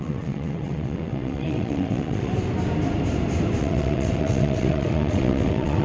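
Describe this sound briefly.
Korail Class 351000 electric multiple unit arriving at a station platform.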